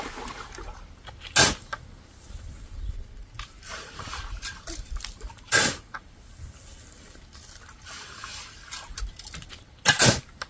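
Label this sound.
knocks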